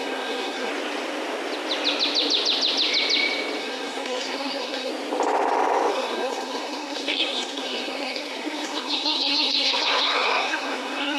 Zerkow - Czeszewo Landscape Park, 2020.03.08, 7 a.m.; Zoom H6 and Rode NTG5